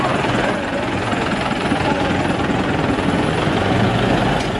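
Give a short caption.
SUV engines running as the cars pull away, mixed with a crowd's overlapping voices.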